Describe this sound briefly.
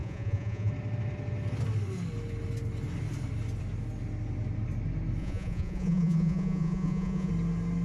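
Claas Axion 850 tractor's diesel engine running steadily under ploughing load while pulling a reversible plough, heard from inside the cab.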